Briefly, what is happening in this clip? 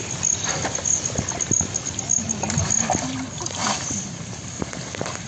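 Small splashes, sloshing and knocks of hands working in shallow muddy water.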